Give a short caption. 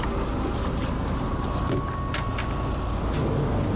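Fishing boat's engine running with a steady low hum, with a few short knocks and clicks from gear being handled at the bait tank.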